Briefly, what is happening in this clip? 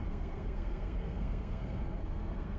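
Steady low rumble of a car driving at speed, tyre and engine noise heard from inside the car, even and unchanging.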